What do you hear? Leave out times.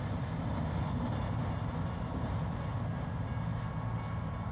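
Autorack freight cars rolling past, their wheels clicking over rail joints.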